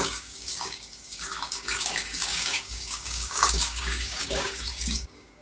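Soda poured from a plastic bottle in a thin stream into a frying pan of popcorn kernels already standing in liquid, splashing steadily; the pour stops about five seconds in.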